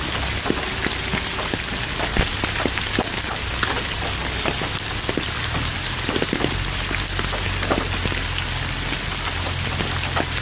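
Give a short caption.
Steady rain.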